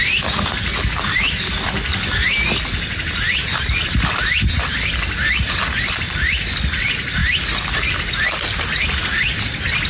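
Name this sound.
animal call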